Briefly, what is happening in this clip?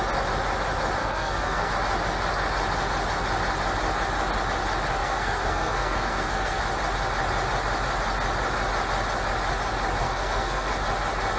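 Heavy truck engine running steadily.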